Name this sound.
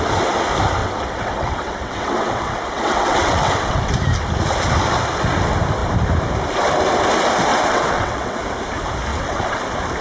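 waves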